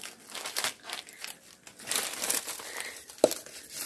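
Handling noise: irregular rustling and crinkling, with one sharp knock about three and a half seconds in.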